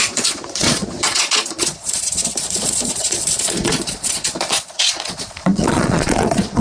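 A hand socket ratchet clicking in quick runs, with small metallic taps and clinks, as bolts and nuts are taken off steel slotted-strut rack brackets.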